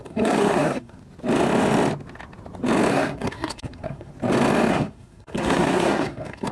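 Domestic electric sewing machine stitching a seam through layers of lycra. It runs in five short bursts of under a second each, with brief pauses between them.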